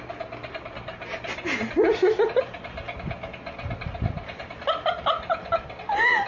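Steady, rapidly pulsing whirr of a small battery motor, which fits a toy crawling hand riding on a cat's back. Bursts of human laughter and voice break in about one and a half seconds in and again near the end.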